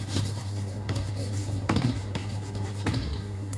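Chalk writing on a chalkboard: faint, scattered scratches and taps over a low steady hum.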